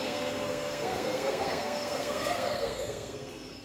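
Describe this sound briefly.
Steel canister vacuum cleaner running with a loud rushing whine.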